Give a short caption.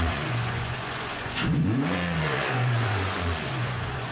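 Toyota Celica GTS's 2ZZ-GE inline-four idling with a freshly fitted K&N cold air intake, revved in seven sharp throttle blips. Each rev climbs quickly and falls back more slowly to idle, with the intake's induction noise loud in each rise.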